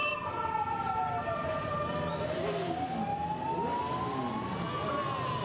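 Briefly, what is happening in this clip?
Sirens sounding over each other.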